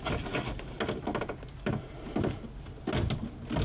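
Scattered, irregular clicks and knocks of a socket wrench on an extension and a bolt being worked into place in a tight spot up under a car's dashboard.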